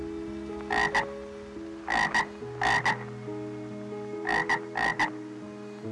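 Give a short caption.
Tree frog calling.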